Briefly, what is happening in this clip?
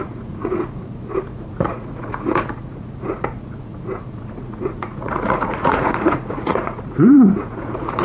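A crisp tortilla chip being crunched and chewed, in irregular crunches one after another.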